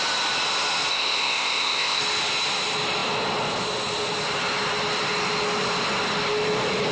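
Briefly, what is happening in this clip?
F-22 Raptor jet engines running at taxi power: a steady jet rush with a high, steady whine, and a lower tone that comes and goes.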